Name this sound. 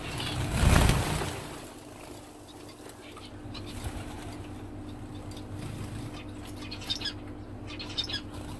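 finches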